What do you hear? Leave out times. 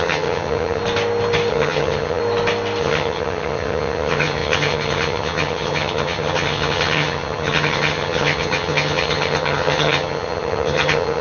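Upright vacuum cleaner running steadily on a shag rug.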